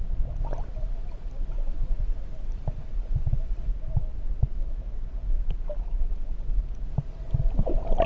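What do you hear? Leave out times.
Muffled water noise picked up by a camera in an underwater housing near the surface: an irregular low rumbling and sloshing that swells and fades, with scattered small knocks and clicks.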